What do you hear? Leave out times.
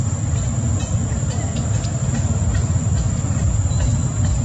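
Insects chirring steadily in one high, unbroken tone over a constant low rumble, with a few faint clicks.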